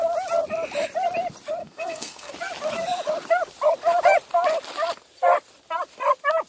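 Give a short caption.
A pack of rabbit hounds baying in a dense, overlapping chorus of quick, repeated calls: the sign of the hounds running on a rabbit's scent.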